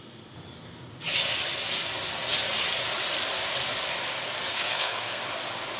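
Batter-coated potato chips going into hot oil for deep-frying: a loud sizzle starts suddenly about one and a half seconds in, flares up again twice, then slowly eases off.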